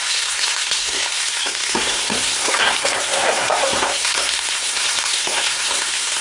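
Rice frying in hot oil in a pan on high heat, left unstirred: a steady sizzling hiss with crackling pops, a few louder ones about two and a half and three and a half seconds in.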